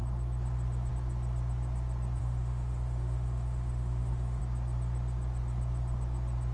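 A steady low hum with a faint hiss above it, joined by a faint high tone pulsing evenly.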